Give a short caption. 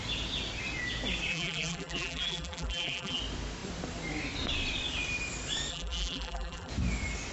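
Small birds chirping faintly in quick twittering spells, over a low steady rumble, with a few soft knocks.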